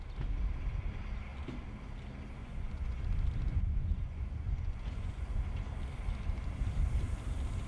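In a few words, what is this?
diesel locomotive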